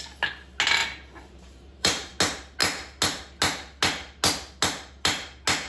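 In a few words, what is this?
hammer on anvil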